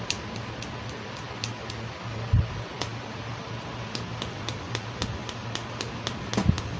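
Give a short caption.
Small hard plastic toy parts clicking and tapping as they are handled, with light irregular clicks as a red plastic disc is worked off a pink plastic toy piece.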